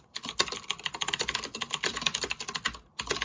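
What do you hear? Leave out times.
Fast, continuous typing on a computer keyboard, broken by a few brief pauses.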